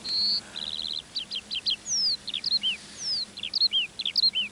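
A small bird singing faintly: a quick trill near the start, then a string of short, high chirps and downward-sliding whistled notes.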